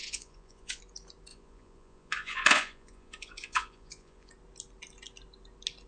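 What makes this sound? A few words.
plastic bag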